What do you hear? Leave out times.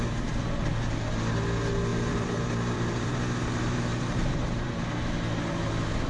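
Small quadcopter's motors and propellers, heard from the camera on board, whining in several tones that glide up and down as the throttle changes.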